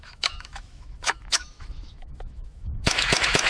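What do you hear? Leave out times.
Rock Island TM-22 semi-automatic .22 LR rifle: a few sharp clicks of a magazine being seated and the rifle handled.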